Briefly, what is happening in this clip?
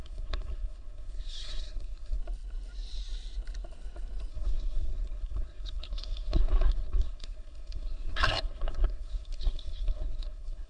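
Rope-climbing gear being worked close up: a rope ascender, pulley and carabiners clicking and knocking against each other and the climbing rope as the climber moves up, with several sharp knocks spread through. A steady low rumble runs underneath.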